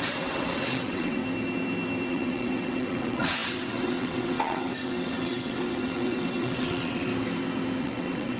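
Bystronic Bystar 3015 CNC laser cutting machine running with a steady hum of two low tones and a thin high whine as its shuttle table cycles out, with a sharp click about three seconds in.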